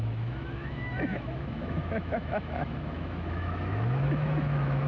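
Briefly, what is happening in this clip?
Engine of a vehicle stuck in floodwater, running and revved in steps as it is pushed free.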